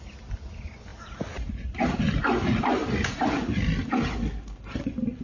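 A bear growling and roaring in a rapid run of loud, rough calls, starting about two seconds in and trailing off near the end.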